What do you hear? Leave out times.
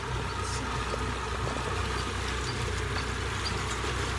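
Outboard motor running as the boat moves through the water, with hull and water noise.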